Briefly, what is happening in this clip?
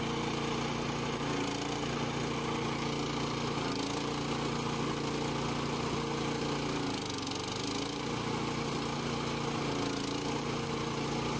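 Motor and hydraulic pump of a homemade log splitter running steadily. The note dips briefly several times as the ram is put under load forcing logs through the wedge.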